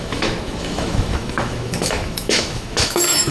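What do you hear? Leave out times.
A bunch of keys jangling and a key turning in a metal door lock.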